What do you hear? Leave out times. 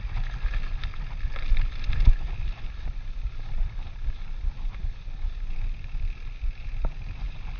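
Mountain bike rolling down a dirt forest trail, with wind rumbling on the camera's microphone, tyres running over dirt and leaves, and scattered knocks and rattles from the bike over bumps.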